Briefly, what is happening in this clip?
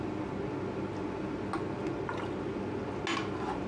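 A metal spatula stirring a watery mutton curry in an aluminium pressure-cooker pot.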